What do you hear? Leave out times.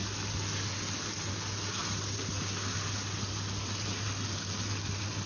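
Chicken pieces frying in oil and their own released juices in a spiced masala in a pan, a steady sizzling hiss, while a spatula stirs them. This is the meat being cooked down (bhuna) as the juices boil off.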